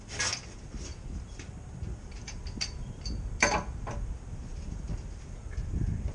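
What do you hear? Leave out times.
Metal clinks and clanks of a pipe wrench working on threaded galvanized steel gas pipe and fittings, with four sharper clanks spread through.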